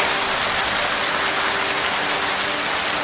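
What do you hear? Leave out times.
Steady, even rain falling on hard surfaces.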